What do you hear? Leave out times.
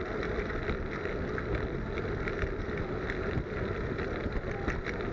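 Steady wind rush and road rumble on a small camera mounted low on a Brompton folding bike ridden at speed over tarmac, with faint ticks and rattles scattered through it.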